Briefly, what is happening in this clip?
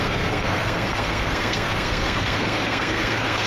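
Lifted van on big off-road tyres driving slowly over a dirt track: engine running with a steady low hum under a noisy rush of tyres on dirt and wind on the microphone. It grows louder as the van comes close.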